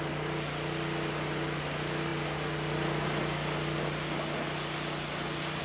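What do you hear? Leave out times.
Pressure washer running, a steady motor hum under the hiss of its spray as it washes down a masonry wall.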